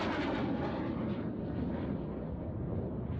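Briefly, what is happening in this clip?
Very loud jet noise with crackling from an F-35 Lightning II's single F135 engine at high power as it climbs away after takeoff, easing off gradually.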